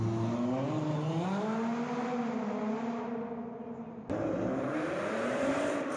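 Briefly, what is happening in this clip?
Cars doing donuts and drifts: engines revving hard, their pitch climbing and falling, over a steady tyre hiss.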